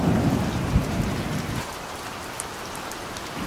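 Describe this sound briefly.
Rain falling.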